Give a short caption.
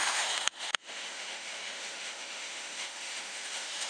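Small battery motors of motorised Trackmaster toy trains whirring, with gears and plastic wheels rattling along plastic track.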